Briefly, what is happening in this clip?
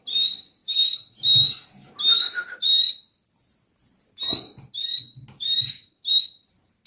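Portuguese harlequin canary chicks cheeping to beg for food during hand feeding.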